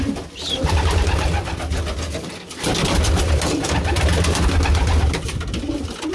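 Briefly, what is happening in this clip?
Many domestic pigeons cooing together in a wooden loft, a low, throbbing, overlapping coo that goes on throughout.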